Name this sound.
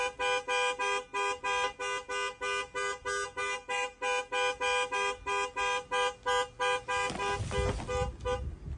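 car horn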